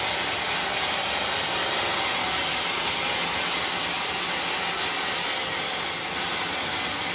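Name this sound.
band sawmill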